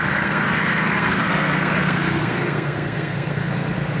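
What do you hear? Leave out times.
Road vehicles passing one after another, each tyre-and-engine sound swelling and fading.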